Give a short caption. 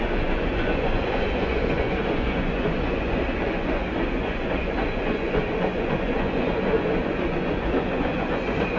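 Covered hopper cars of a long mixed freight train rolling past at steady speed: a continuous, even rumble of steel wheels on the rails, heard from inside a car.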